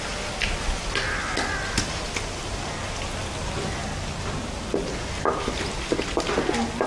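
Cylindrical stone roller crushing and grinding pieces of aloe vera leaf on a flat grinding stone: a faint scraping with scattered light knocks and clicks.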